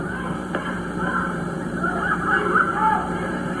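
Gymnasium crowd noise during live basketball play, with short high squeaks from basketball shoes on the court, heard on an old AM radio broadcast tape with a steady low hum.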